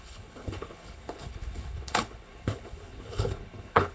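Rustling and soft bumping of a heavy wrapped package being handled and lifted out of a cardboard box, with a few short sharp knocks in the second half.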